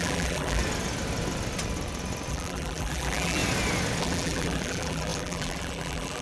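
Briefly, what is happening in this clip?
Small electric motors of radio-controlled toy construction vehicles whining, rising in pitch and falling back several times over a steady running hum.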